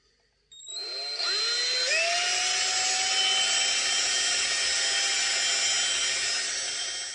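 Handheld cordless drill starting about half a second in, its whine rising in pitch as it spins up, then running steadily as a small bit drills a hole into a model locomotive's metal motor casing. It stops just before the end.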